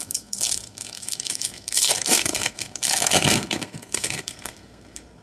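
Foil wrapper of a Pokémon TCG Chilling Reign booster pack crinkling and tearing as it is ripped open and the cards are slid out. The crackling is loudest in the middle and stops about four and a half seconds in.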